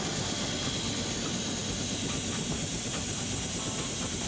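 Bell JetRanger helicopter running on the ground with its main rotor turning: a steady rush of rotor and turbine noise, with the rotor downwash buffeting the microphone.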